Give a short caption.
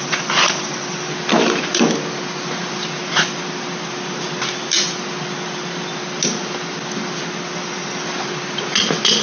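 Screwdriver clicking and tapping against the Delco distributor cap and its latches as the cap is unfastened.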